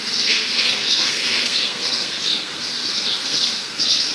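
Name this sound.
cicada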